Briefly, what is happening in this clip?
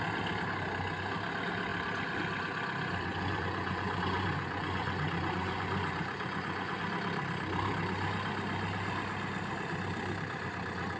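Farm tractor diesel engines running steadily at a low, even hum.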